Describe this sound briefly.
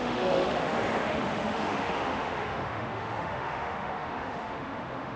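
Road traffic going by.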